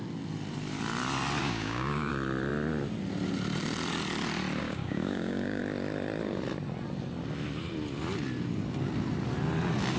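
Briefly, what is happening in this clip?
MX2 motocross bikes' engines revving hard on a dirt track, their pitch repeatedly climbing and dropping through the gears, with several bikes overlapping.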